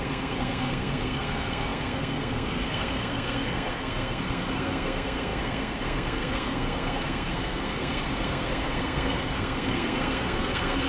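Steady traffic noise from cars and buses at a pickup curb, an unbroken hum with a constant low drone and no sudden events.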